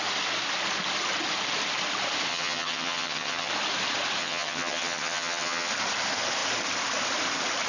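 Backyard pool waterfall running: a steady, even rush of splashing water.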